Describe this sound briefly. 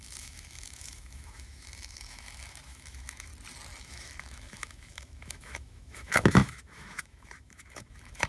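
Slime being poked and squeezed by hand, its trapped air pockets popping with sharp clicks and crackles.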